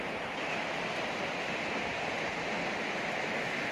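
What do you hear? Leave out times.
Steady rush of river water.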